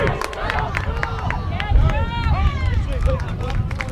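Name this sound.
baseball crowd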